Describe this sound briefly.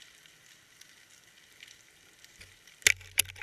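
Muffled underwater sound picked up by a GoPro in its waterproof housing on a fishing line.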